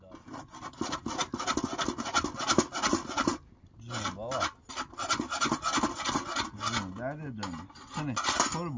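Dry, rasping scraping of thin flatbread being rubbed and turned by hand on a round iron griddle, in quick strokes with a short break about three and a half seconds in. A low hum wavers up and down beneath it in the second half.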